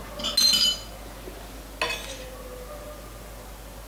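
A single ding of a metal desk call bell about half a second in, ringing briefly. About two seconds in, a lighter metal clink of a spoon against the plate as rice is scooped.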